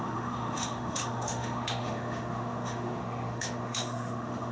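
Scattered light clicks and taps, about seven of them, the loudest near the end, over a steady low hum.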